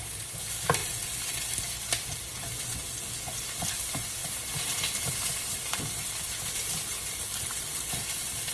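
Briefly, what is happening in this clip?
Onion and garlic sautéing in hot oil.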